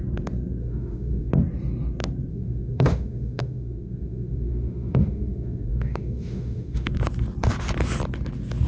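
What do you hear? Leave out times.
About seven sharp knocks, spaced irregularly.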